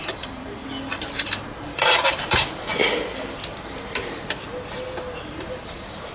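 Scattered clicks and a short clatter of hard plastic and metal parts being handled on a Corsair One PC's case, loudest about one and a half to two and a half seconds in.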